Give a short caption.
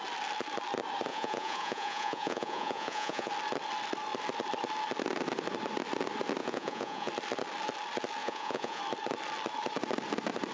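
Colored-smoke fireworks and firecrackers going off in a dense, rapid crackle of pops, with a steady high whistle running over it for most of the time.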